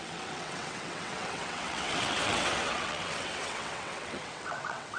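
Road traffic noise: a rushing vehicle sound that swells and fades about halfway through.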